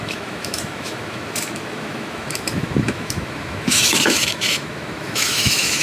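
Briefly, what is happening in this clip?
Plastic toy tool pieces being handled.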